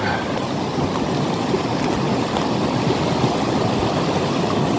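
Small woodland creek running: a steady rush of flowing water.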